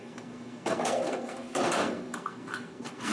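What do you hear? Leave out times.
A washer's metal coin box of quarters emptied into a bucket.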